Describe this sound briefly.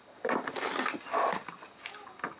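Mouth sounds of someone eating rice by hand.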